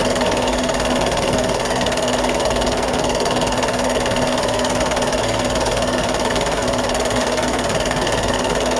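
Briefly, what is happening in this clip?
Steady mechanical whir and hum over a constant hiss, unchanging throughout, with no sound of the race itself.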